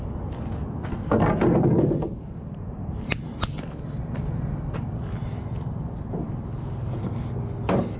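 Wooden boards knocking and scraping together as they are handled, loudest for about a second near the start, with a few sharp clicks later, over a steady low hum.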